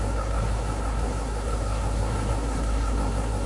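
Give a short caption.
Kubota DC-105X combine harvester's diesel engine running steadily while its unloading auger runs, with a deep hum and a constant thin whine. The grain tank is being emptied through the spout.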